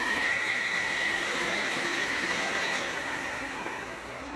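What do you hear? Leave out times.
Keisei Skyliner express train passing along the platform without stopping.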